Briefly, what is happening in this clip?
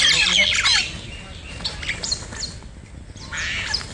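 Common mynas fighting on the ground, giving a dense run of rapid harsh squawks.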